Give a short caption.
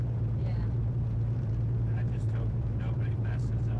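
Steady low drone of a semi truck's engine and road noise, heard inside the cab while cruising at highway speed.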